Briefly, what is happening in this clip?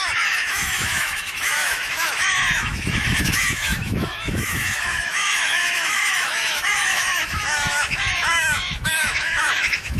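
Crows and Eurasian magpies calling over one another, a dense run of loud caws and chattering calls from birds mobbing a pigeon on the ground.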